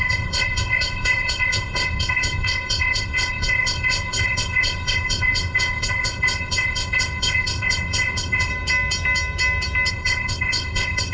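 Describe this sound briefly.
Railroad grade-crossing warning bell ringing steadily.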